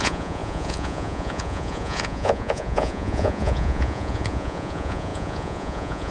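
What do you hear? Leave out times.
Light clicks and knocks of hand handling as the petrol trimmer's oil dipstick is pulled and wiped and a plastic fuel can is lifted to it, over a quiet outdoor background with a faint low rumble.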